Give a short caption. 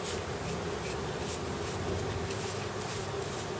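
A wide brush sweeping wet cyanotype emulsion across heavy paper.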